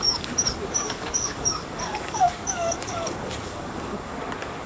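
A run of short, high chirping calls, about three a second, with a few lower falling whistled notes joining about two seconds in, from a bird or the puppy.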